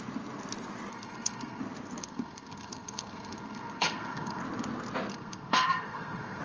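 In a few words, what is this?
stove door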